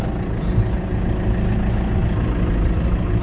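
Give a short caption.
Tractor diesel engine running steadily.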